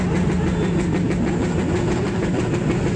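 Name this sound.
motorcycle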